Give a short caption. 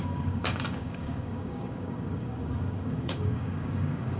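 Hands handling and fitting cardboard pieces together, making a few small sharp clicks and taps.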